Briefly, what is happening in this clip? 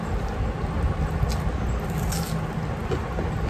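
Rice and curry being mixed by hand on metal plates: soft squishing with a few faint clicks, over a steady low hum.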